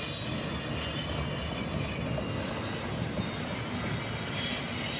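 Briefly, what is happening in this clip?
BNSF double-stack intermodal train's well cars rolling past with a steady rumble, their wheels squealing in several high-pitched spells.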